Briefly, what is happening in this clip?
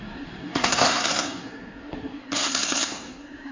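MIG welder arc crackling and spitting as tack welds are laid on thin, rust-eaten car body sheet metal.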